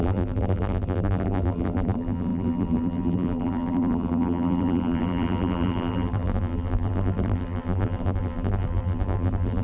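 Bass boat outboard motor running steadily at speed, its engine note holding level, with wind rushing over the microphone.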